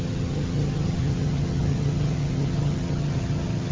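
Steady low electrical hum over a faint hiss, with no other sound: the background noise of the soundtrack between narration lines.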